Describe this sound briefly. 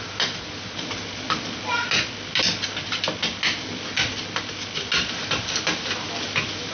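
Screwdriver undoing the brass terminal screws on the back of a double mains wall socket.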